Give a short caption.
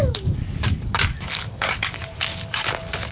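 Street hockey on a concrete driveway.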